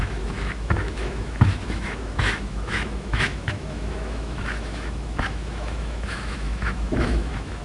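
Hands brushing and smoothing a saree's cloth and tassels on a mat: soft, irregular rustles and light brushing strokes, a few short ones every second or so.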